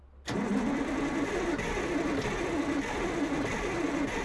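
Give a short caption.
The KAZ-4540 Kolkhida truck's diesel engine being turned over by its starter on a first start attempt after years of standing, cranking briskly.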